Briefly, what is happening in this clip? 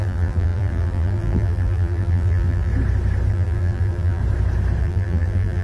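A safari vehicle's engine idling steadily, a low even running sound.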